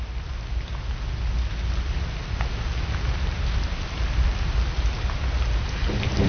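Steady rain with scattered drips, fading in and growing louder; a low rumble builds near the end.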